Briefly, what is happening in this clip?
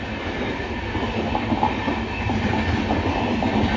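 Tejas Express passenger coaches passing at speed, their wheels rumbling and clacking on the rails.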